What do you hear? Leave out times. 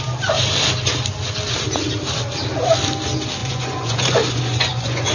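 A hand rustling and crackling through a dry grass nest, with scattered short bird chirps and a low steady hum underneath.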